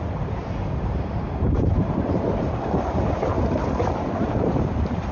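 Wind buffeting the microphone over a steady low rumble, louder about one and a half seconds in, with a few faint knocks and a sharp click near the end.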